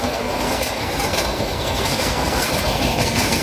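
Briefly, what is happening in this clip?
LHB passenger coaches of an express train rolling past, their wheels clattering over the rail joints in a steady rapid rhythm.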